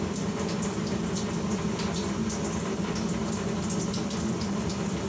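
Tap water running steadily from a faucet into a sink.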